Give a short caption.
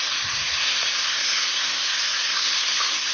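Oil sizzling steadily in a metal pan as sliced shallots, garlic and chili fry, with a few light clicks as the food is stirred.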